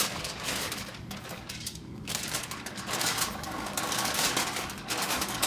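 Aluminium foil crinkling and rustling as hands fold and press it around a slab of ribs, with a short lull about one and a half seconds in.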